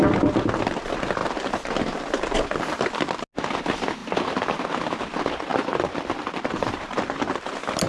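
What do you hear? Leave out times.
Hammer driving nails into a wooden log, in several bursts of quick, sharp blows with pauses between them, over a steady hiss of rain.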